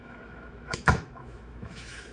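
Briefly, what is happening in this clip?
Fingerboard clacking on a tabletop as its tail is popped and it lands.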